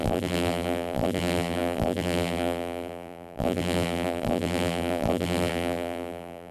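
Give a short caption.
Rifle shots at a practical-shooting stage.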